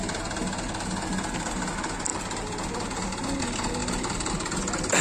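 Diesel truck engine idling with a steady rattling clatter. A single loud knock lands about four and a half seconds in.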